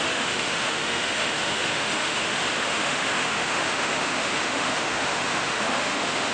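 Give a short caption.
Waterfall pouring over rock ledges into whitewater: a steady, even rush of water.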